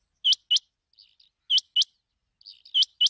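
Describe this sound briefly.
Rain quail calling.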